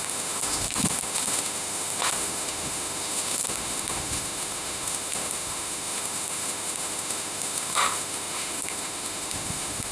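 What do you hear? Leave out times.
Log campfire of two stacked logs (a nadya) burning, with scattered crackles and sharp pops over a steady high hiss.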